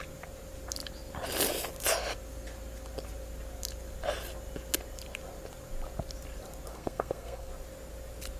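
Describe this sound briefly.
Close-up eating sounds: a pink ice cream bar being bitten off its wooden stick and chewed.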